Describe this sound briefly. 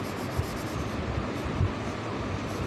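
Graphite pencil scratching across paper as straight lines are drawn out from a vanishing point, with a few soft taps along the way.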